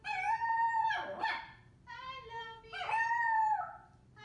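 A small white spitz-type dog giving two drawn-out, talking howls of about a second each, the first ending in a quick swoop in pitch. A person's soft voice prompts it briefly before each howl.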